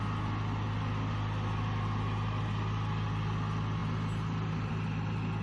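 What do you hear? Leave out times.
Kubota DC-70 combine harvester's diesel engine running steadily at an even pitch as the tracked machine drives through a flooded, muddy canal.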